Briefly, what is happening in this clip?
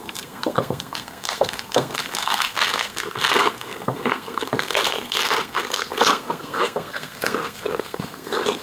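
Chewing a lettuce wrap of fried pork belly and kimchi, with many short crisp crunches throughout.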